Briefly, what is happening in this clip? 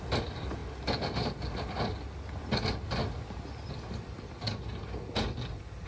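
Komatsu crawler bulldozer's diesel engine running under load, its steel tracks clanking and rattling.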